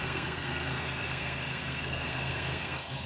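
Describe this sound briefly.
Nissan VG30i 3.0-litre V6 idling steadily at about 1,000 rpm.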